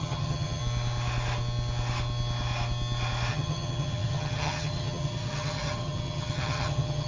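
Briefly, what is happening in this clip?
Electric hair clippers running with a low, steady buzz as they shave a head down to the scalp, with short irregular scratchy sounds over the hum.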